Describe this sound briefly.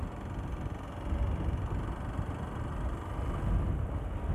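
Hero Xpulse 200 motorcycle being ridden along a road: its single-cylinder engine running under the rush of riding wind, heard as a continuous low, uneven rumble.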